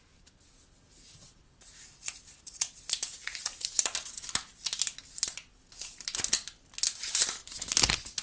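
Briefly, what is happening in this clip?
Clear plastic protective film on a new HTC One M8s smartphone being handled and peeled, crinkling and crackling in quick irregular crackles.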